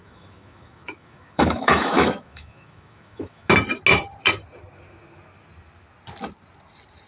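Steel car parts clinking and knocking together as a wheel hub, steering knuckle and press adapter are set on a shop press. A quick cluster of clinks comes about one and a half seconds in, then three sharp knocks about half a second apart, and a faint one near the end.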